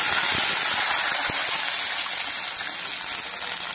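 Water poured into hot tempering oil (tadka) in a kadai with mustard seeds, dried red chillies and curry leaves, hissing and sputtering loudly with a few pops, easing slightly toward the end.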